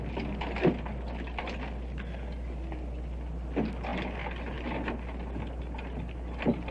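Wooden benches knocking and scraping against a wooden wagon as they are unloaded, with several irregular dull knocks.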